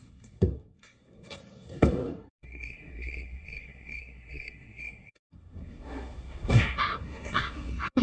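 Rubber balloon squeaking and thumping as a puppy mouths and paws at it, with a loud thud about two seconds in. Then a cricket chirping steadily, about two and a half chirps a second, cuts in and out abruptly for a couple of seconds.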